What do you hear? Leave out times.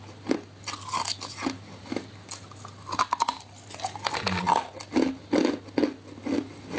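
Hard, clear ice cubes being bitten and chewed: a steady run of sharp crunches and cracks.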